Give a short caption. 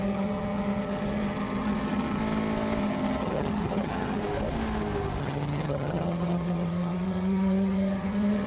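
Lada VFTS rally car's four-cylinder engine at full racing effort, heard from inside the cabin. Its pitch climbs and drops back several times as the car accelerates through the gears and lifts for corners.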